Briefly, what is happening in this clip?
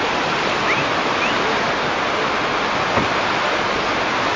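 Steady wash of surf breaking on a sandy beach, an even hiss with no pauses.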